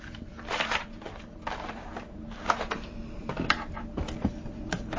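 Hot Wheels die-cast cars in their cardboard-and-plastic blister packs being handled and pulled from a cardboard case: irregular rustling and crinkling with light clicks and taps.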